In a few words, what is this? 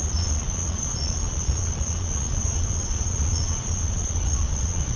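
cricket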